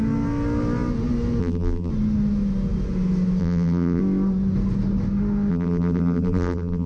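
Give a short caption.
Honda Civic Type R EP3 race car's 2.0-litre four-cylinder engine at racing revs, heard from inside the stripped cabin.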